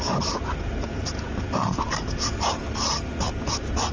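Hands working a plastic trim fastener loose on an under-dash panel: a run of short, irregular scrapes and taps of fingers and plastic. The loudest scrape comes a little under two seconds in.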